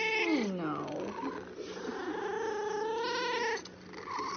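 A cat meowing in two long, drawn-out calls: the first slides down in pitch and ends about half a second in, and the second is a longer, wavering call that stops just before three and a half seconds in.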